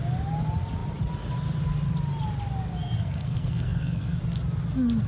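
A faint, distant siren-like wail: one tone rising slowly and falling away over about three seconds, over a steady low hum.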